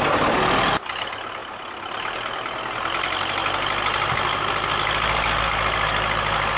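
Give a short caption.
1974 Case backhoe's diesel engine running, holding a steady pitch for a long stretch.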